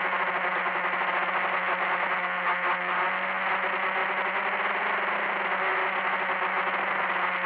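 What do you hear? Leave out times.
Blade 350 QX quadcopter's four brushless motors and propellers running with a steady whine, heard close up from a camera mounted on the drone itself; the pitch wavers slightly now and then as the drone manoeuvres.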